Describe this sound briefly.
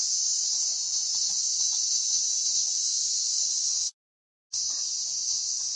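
Insects droning in a steady, loud, high-pitched chorus, with faint scattered ticks underneath.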